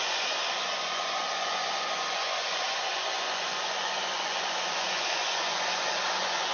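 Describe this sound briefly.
Hand-held hair dryer blowing steadily.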